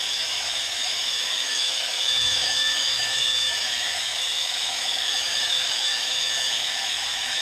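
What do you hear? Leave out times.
Corded dual-action orbital polisher running steadily, its foam pad spreading wax over a car's painted door panel.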